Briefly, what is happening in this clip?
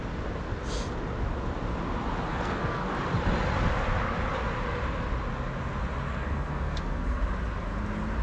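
Road traffic noise heard from a moving bicycle: a steady rumble of cars and low wind noise.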